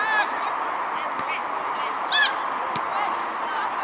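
Brief high-pitched shouts from young players and spectators on a football pitch, the loudest a short call about two and a half seconds in, over steady outdoor background noise.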